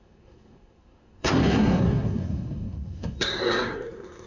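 A 300 Remington Ultra Mag rifle with a muzzle brake fires once about one and a half seconds in, a loud blast with a long echoing decay. About two seconds later, as the bullet reaches the target, a sharp crack with a metallic ring sounds from the hit.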